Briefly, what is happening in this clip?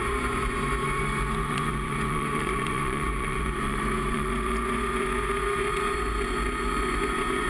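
Datsun 260Z's straight-six racing engine under hard use, heard from inside the cockpit, its pitch rising and falling slowly as the car accelerates and lifts.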